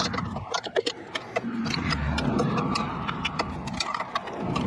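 Irregular small metallic clicks and taps from a hand tool working on the air-line fittings at an air-suspension valve block.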